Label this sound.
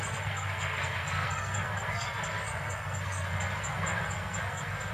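bulldozer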